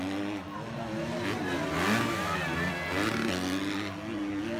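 Motocross dirt bike engines revving hard, more than one bike, their pitch rising and falling over and over as the riders accelerate and let off through the track.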